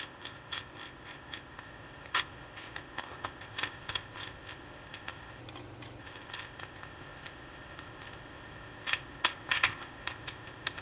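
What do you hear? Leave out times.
Small metal clicks and taps from parts of a 48RE transmission valve body being handled and a filter adapter being pressed on with a screwdriver, on a metal workbench.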